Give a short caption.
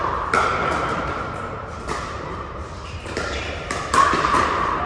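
Pickleball paddles hitting a plastic pickleball back and forth in a rally: about six sharp pops, each ringing briefly and echoing in the big hall, with fainter hits from neighbouring courts.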